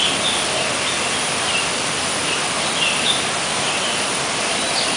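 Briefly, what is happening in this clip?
Steady outdoor hiss with frequent short, high chirps of small birds calling in the background.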